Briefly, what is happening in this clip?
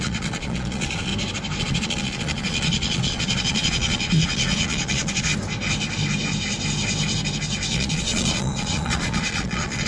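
A black drawing stick scratching and rubbing across textured paper in short, continuous strokes, faint, with a few small taps, over a steady low hum.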